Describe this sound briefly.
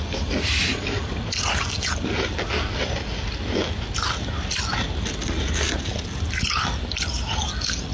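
Freezer frost being bitten and chewed close to the microphone: a run of irregular crunches.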